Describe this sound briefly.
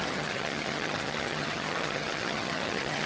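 Spring water flowing out of a cave, rushing and splashing down small cascades over mossy rocks: a steady rush of running water.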